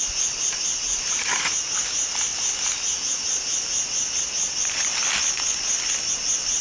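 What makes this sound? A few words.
insect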